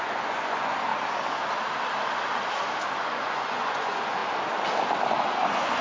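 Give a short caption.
Fire engine's diesel engine running steadily as the truck pulls out of its hall onto the street, mixed with street traffic noise.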